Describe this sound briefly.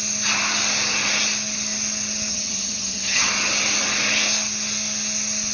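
Upholstery cleaning machine running with a steady hum and hiss, its hand tool drawn over sofa fabric in repeated strokes, each stroke a rush of suction noise.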